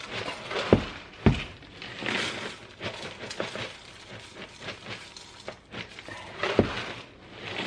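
Dry cereal rattling out of the box into a bowl, with a few sharp knocks of dishes on the counter, two about half a second in and one near the end.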